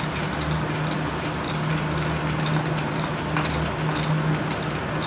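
Light, irregular clicks and taps of hands fitting a chrome fuel-tank console in place, over a steady low hum.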